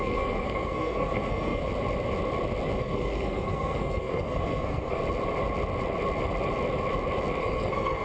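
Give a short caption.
Steady, loud rush of wind over a camera mounted on a bicycle's handlebars while descending at speed, unchanging throughout.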